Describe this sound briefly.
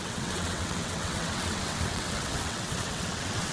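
Flash-flood runoff rushing down sandstone ledges into a slot canyon: a steady, loud rush of fast, churning water.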